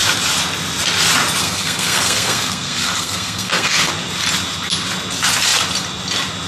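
Rustling and crinkling of a black fabric chess bag and white pouches as they are handled and pushed into the bag, in short irregular bursts with the loudest rustles about three and a half seconds in.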